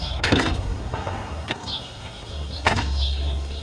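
Small birds chirping in the background, with two short knocks about half a second and three seconds in over a low steady hum.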